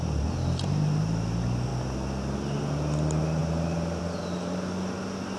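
Low drone of a distant engine, its pitch drifting slowly, over a steady high-pitched whine, with two brief high ticks about a half and three seconds in.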